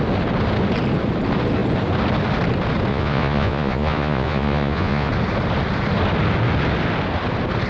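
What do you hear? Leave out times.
Loud, steady wind rushing over the microphone of a moving motorbike, with the bike's engine and tyre noise running beneath it.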